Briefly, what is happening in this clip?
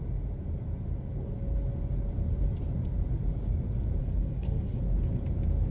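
A car heard from inside its cabin while driving along a road: a steady low rumble of engine and tyres.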